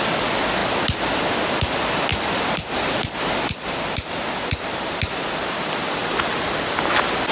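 A run of nine sharp knocks, about two a second, that stops about five seconds in, over a steady background hiss.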